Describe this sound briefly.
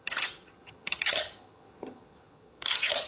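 Metal air cartridges being pushed into the AEA Harpoon PCP pistol as it is loaded.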